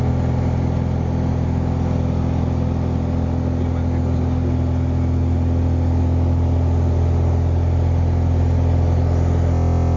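Jabiru light aircraft's piston engine and propeller running steadily, heard from inside the cockpit while the plane taxis on the ground.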